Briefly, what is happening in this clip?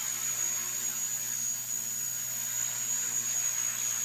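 Radio-controlled model helicopter hovering: a steady rotor hum with a high, even whine over it, held at a constant speed.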